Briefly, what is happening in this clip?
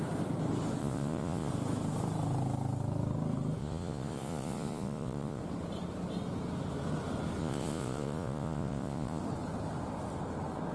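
Airliner jet engine rumble: a fainter, steady rumble from a jet climbing away.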